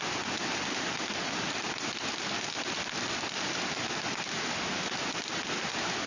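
Split-firewood campfire crackling, with frequent sharp irregular pops, over a steady rushing hiss from a mountain stream.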